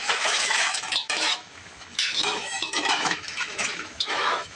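Whole raw crabs tipped from a plate into a metal wok of boiling sauce, their hard shells and the plate clattering and scraping against the wok in several bursts.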